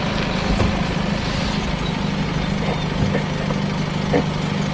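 A vehicle engine idling with a steady low hum, with a few faint short clicks over it.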